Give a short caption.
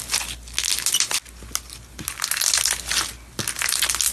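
Clear slime packed with soft cubes being squeezed, pressed and stretched by hand, giving a dense, irregular run of sticky crackles, pops and clicks that comes in louder clusters as the hands press down.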